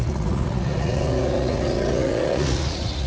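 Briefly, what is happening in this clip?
Formula Offroad buggy engine revving hard and unevenly as its spinning tyres claw up a steep dirt hill.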